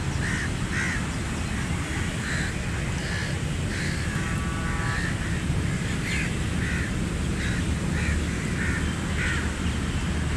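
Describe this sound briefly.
Crows cawing again and again in short runs of calls, over a steady low rumble.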